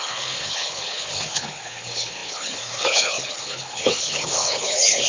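Canister vacuum cleaner running steadily while its nozzle rubs and scrapes over the car's interior, with a few sharp knocks about two and a half and three and a half seconds in.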